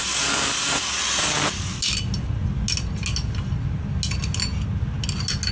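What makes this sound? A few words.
tongs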